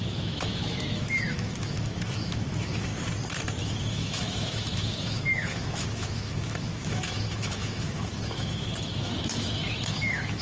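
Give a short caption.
Small blade cutting and scraping into the fibrous stem sheath of a green ivory coconut bonsai, heard as scattered sharp clicks and scrapes, a few standing out louder. This is the scoring (penyayatan) that is done to keep the leaves short.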